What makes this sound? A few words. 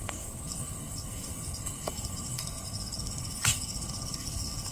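insects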